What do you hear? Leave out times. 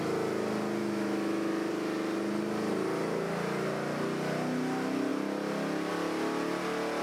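Chevrolet 454 big-block V8 with Holley multi-port fuel injection running on an engine dyno.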